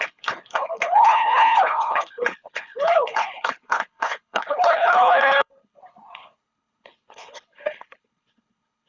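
Spectators at a baseball game clapping fast and evenly, about four to five claps a second, with voices yelling and cheering over the claps. The sound cuts off abruptly a little before five and a half seconds in, leaving only faint scattered noises.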